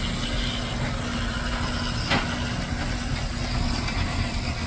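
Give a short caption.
Z scale AZL F7 model diesel locomotive running around its track.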